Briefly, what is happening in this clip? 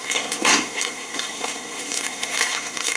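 Plastic shrink-wrap on a KeyForge card deck box being picked at and peeled off: scattered crinkles and crackles.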